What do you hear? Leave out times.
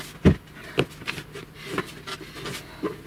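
Laminated plywood table parts being handled on a wooden workbench: scattered knocks and clicks.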